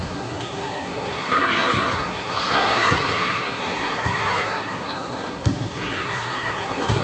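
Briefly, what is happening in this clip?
A volleyball being struck during a rally.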